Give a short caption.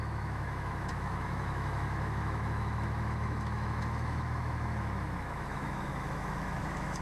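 Heavy construction machine's diesel engine running steadily under throttle, with a faint high whine over it.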